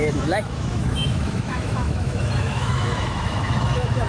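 Busy city street noise: a steady low rumble of traffic with vehicles passing, and a man's voice briefly at the start.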